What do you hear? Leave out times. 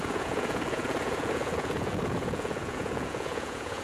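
UH-60L Black Hawk helicopter hovering low over the water, its main rotor running loud and continuous, with the hiss of rotor downwash driving spray off the water around the dipped Bambi Bucket.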